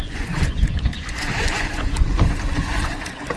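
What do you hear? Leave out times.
Bass boat on the water: a low, uneven rumble with a few light knocks.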